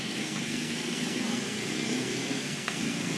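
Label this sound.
vehicle engine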